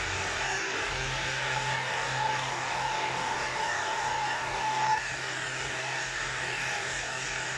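2010 Ford Fusion Hybrid's 2.5-litre four-cylinder petrol engine idling steadily, heard up close in the open engine bay while still on its old oil, before the oil change and additive. A thin steady whine sits over the engine noise and stops about five seconds in, where the sound drops slightly.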